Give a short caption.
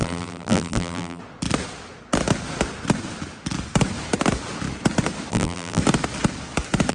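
Consumer aerial fireworks going off in a dense, continuous string of bangs and bursts.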